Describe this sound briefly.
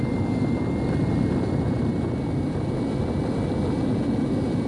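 Metroboard electric skateboard running fast on rough asphalt: a steady roar of wheels and rushing air.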